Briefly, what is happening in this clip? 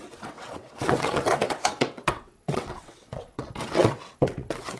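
Cardboard box and packaging rustling as a soldering station is unpacked.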